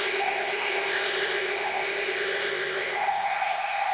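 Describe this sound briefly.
Blue Elephant CNC router's spindle carving a wooden door panel, running at a steady high whine with the hiss of the bit cutting wood over it.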